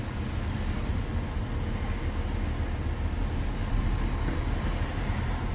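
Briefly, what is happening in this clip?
Car driving, heard from inside the cabin: a steady low engine and tyre drone whose pitch shifts a little.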